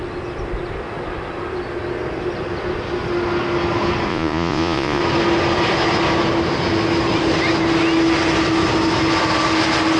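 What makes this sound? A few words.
jet engine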